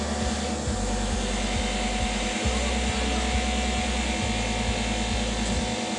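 Steady machinery drone with an even pulsing hum, mixed with low gusts of wind buffeting the microphone.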